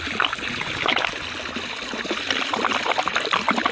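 Water from a bass boat's Flow-Rite livewell pump-out jetting from the hull outlet and splashing steadily into the lake: the livewell being drained by its pump.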